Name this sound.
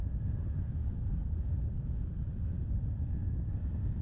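motorcycle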